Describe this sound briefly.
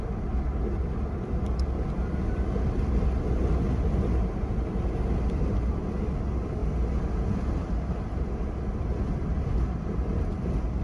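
Steady low rumble of a car driving.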